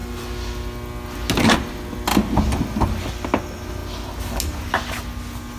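Driver's door of a 1987 Mercedes 560SL being opened: a series of clicks and knocks from the handle and latch, the loudest a little under one and a half seconds in, followed by several lighter clicks, over a steady electrical hum.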